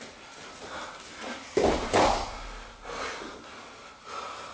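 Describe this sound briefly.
Grapplers breathing hard in repeated short breaths while scrambling.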